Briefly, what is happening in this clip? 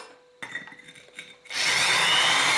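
Brief handling noises.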